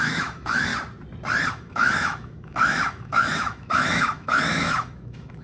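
Green KitchenAid mini electric food chopper pulsed about ten times in quick succession, each pulse a short whirr of the motor and blade that rises and drops in pitch, chopping bread-and-butter pickles and sharp cheese. The pulses stop about four and a half seconds in.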